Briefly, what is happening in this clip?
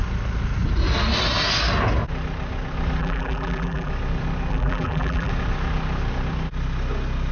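Tractor engine running steadily at a low idle.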